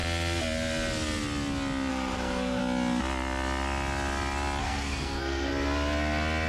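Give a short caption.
Kawasaki Ninja 400's parallel-twin engine heard on board, revs climbing and falling over and over, with sudden steps in pitch at gear changes. A low wind rumble on the microphone comes and goes underneath.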